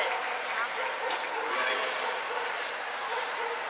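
A dog yipping and barking in many short, high calls, over a background of voices.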